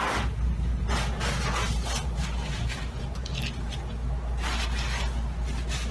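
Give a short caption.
Hands handling a halved jackfruit: a few short rustling scrapes against the fruit.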